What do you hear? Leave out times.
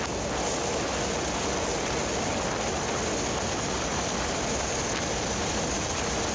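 Steady rush of wind on the microphone over the continuous running rumble of a moving passenger train, with brief crackles of buffeting.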